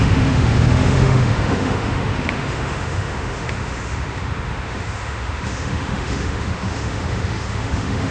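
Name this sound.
car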